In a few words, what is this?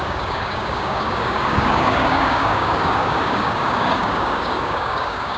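background noise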